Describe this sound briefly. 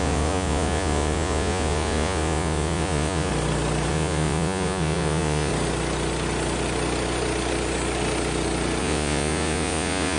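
Woodland Mills HM130MAX portable bandsaw mill's engine running steadily as the band blade cuts through a squared log.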